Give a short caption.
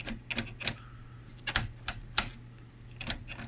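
Rotary attenuator (range) switch of a Brüel & Kjær type 2607 measuring amplifier turned step by step through its detent positions: a run of sharp, irregularly spaced clicks.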